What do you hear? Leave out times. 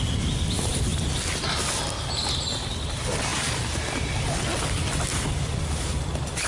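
Gear being handled and packed into a padded fabric bag.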